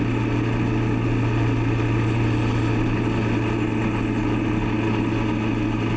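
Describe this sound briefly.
Motorcycle engine running at a steady cruising speed, a constant low drone with no change in revs.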